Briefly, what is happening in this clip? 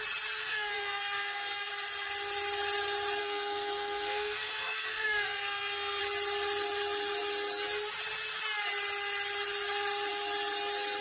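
Router spindle of a Mostly Printed CNC milling aluminium with an end mill, a steady high whine with many overtones.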